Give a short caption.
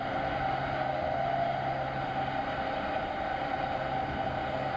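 JR East E231 series 800 electric commuter train running at a steady speed, its steady whine and hum over the noise of the wheels on the rails.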